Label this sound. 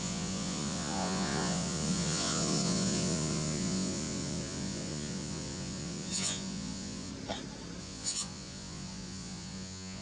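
motor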